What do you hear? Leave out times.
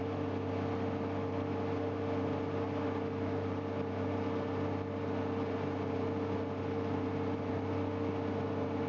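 DUKW amphibious vehicle's engine running steadily while the vehicle is afloat, a constant drone with a steady low hum and a higher whining tone held unchanged throughout.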